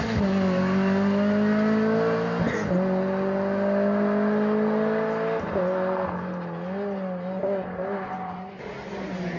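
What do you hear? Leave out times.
Rally car engine driven hard on a stage. The pitch climbs and drops again and again as it changes gear and lifts off, with a few sharp cracks along the way.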